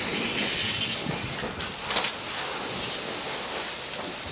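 RNLI all-weather lifeboat launching down its slipway into the harbour and running off across the water: a steady rushing, splashing noise of the hull hitting and cutting through the water, with a sharper splash about two seconds in.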